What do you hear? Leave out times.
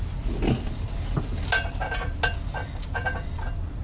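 Light hammer taps on metal as a clutch part is tapped into place, with scattered tool clinks.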